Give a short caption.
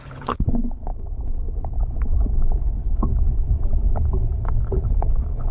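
Shallow river water splashing and sloshing around a camera held at the surface.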